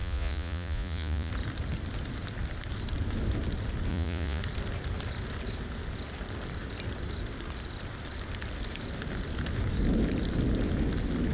Warmbad, South Africa - A Storm while camping
Nokeng Eco Lodge. Equipment set up to record the Dawn Chorus the following day. EM172's on a Jecklin disc to SD702